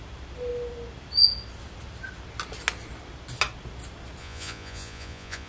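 Soft clicks and taps of a wooden craft stick against small plastic paint cups, and of cups being picked up and set down, while acrylic paint is dribbled onto a canvas. A short high squeak about a second in is the loudest sound.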